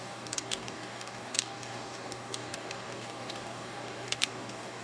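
Crust of a freshly baked no-knead artisan loaf crackling as it cools: faint, irregular ticks and pops, a few a second at most, the sound bakers call the bread singing.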